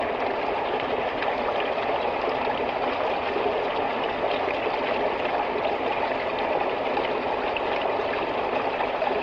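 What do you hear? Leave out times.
A small stream running over rocks in a short cascade: a steady, even rush of water.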